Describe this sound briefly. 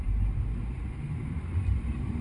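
Low, steady rumble of a double-decker tour bus on the move, heard from its upper deck, mixed with wind buffeting the microphone.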